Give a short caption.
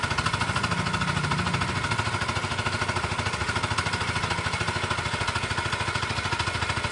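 Small engine driving a water pump, running steadily at a constant speed while it pumps a fish pond dry.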